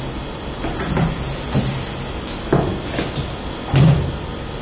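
Handling knocks and bumps as things are moved about in a low container: a thump at the start, a few lighter knocks, then a louder thump about four seconds in.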